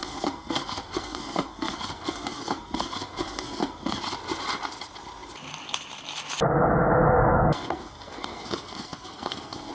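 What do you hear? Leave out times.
Paper cut-outs being handled, folded and crumpled by hand: a dense run of small crackles and rustles. The sound changes abruptly a few times.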